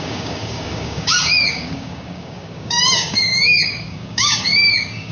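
Squeaky rubber toy squeezed by hand, giving three bouts of short, high-pitched squeaks, the second and third each a quick pair as it is squeezed and let go.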